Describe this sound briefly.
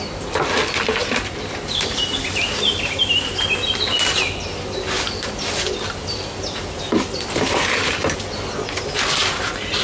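Potting soil being scooped from a bag and tipped into a large plastic pot, with short scraping and rustling sounds throughout. A small bird chirps in the background.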